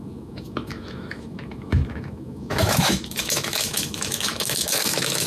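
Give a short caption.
Packaging crinkling and rustling as it is handled.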